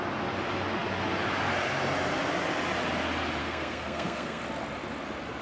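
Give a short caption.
Town street ambience dominated by road traffic: cars passing steadily, one swelling louder in the latter half before it fades.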